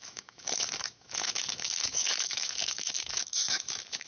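Foil wrapper of a 2015 Score NFL trading card pack being crinkled and torn open by hand: a crackly rustle of many small snaps, with a brief pause about a second in.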